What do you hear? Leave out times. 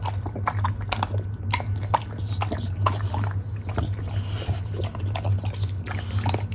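English bulldog crunching and chewing pieces of a whole apple, a rapid, irregular run of crisp crunches as she bites off small bits at a time.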